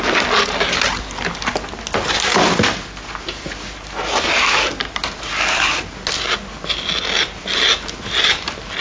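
A set plaster of Paris mould being scraped and cleaned with a hand tool: irregular scraping strokes, with a sharp knock about two and a half seconds in.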